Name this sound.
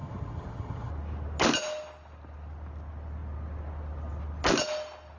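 pistol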